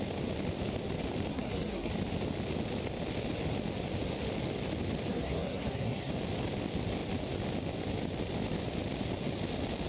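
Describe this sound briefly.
Toyota Corolla 1.6 rally car at speed, heard from a camera mounted outside on the bonnet: its four-cylinder engine running hard under a steady rush of wind on the microphone.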